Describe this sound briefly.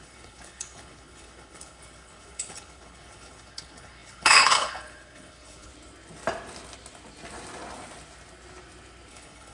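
Wooden spoon stirring thick coconut-cream and sugar syrup in a pot, with scattered sharp knocks of the spoon against the pot.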